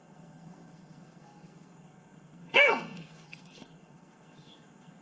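An Australian cattle dog barks once, a single sharp bark about halfway through that drops in pitch as it ends.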